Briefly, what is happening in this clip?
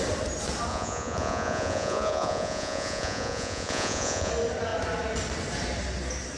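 Boxing gloves striking focus mitts, a run of sharp padded smacks in quick bursts, with voices talking in the echoing room behind them.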